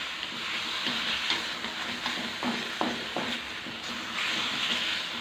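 Sliced beef sizzling as it is stir-fried in an aluminium wok, turned over with chopsticks, with a few light knocks against the pan about two and a half seconds in. The beef is being seared until it firms up and loses its red colour.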